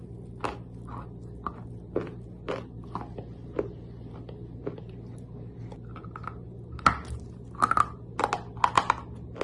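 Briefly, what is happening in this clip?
Close-miked chewing of soaked chalk: wet crunches and clicks as the chalk breaks between the teeth.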